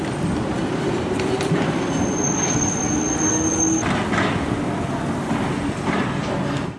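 Hiroden streetcar running over the tracks at a station, a dense rumble with clacks, and a thin high wheel squeal held for about two seconds midway. The sound drops out briefly near the end.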